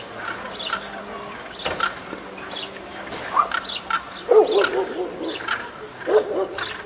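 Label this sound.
dog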